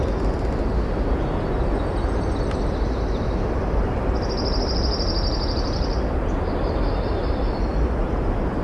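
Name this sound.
songbird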